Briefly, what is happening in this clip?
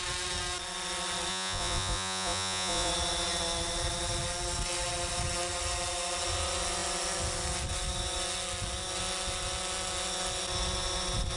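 DJI Phantom quadcopter drone taking off.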